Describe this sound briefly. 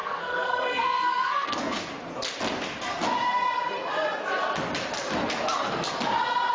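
A step team stomping and clapping in unison, a run of sharp thuds throughout, with loud voices shouting and chanting over the beat.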